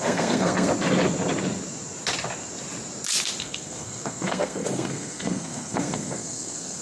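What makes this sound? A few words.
rake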